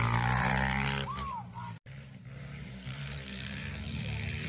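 Small pit bike engine revving loud and close, falling in pitch as the bike rides past. After an abrupt cut about two seconds in, another pit bike engine runs quieter and revs up again.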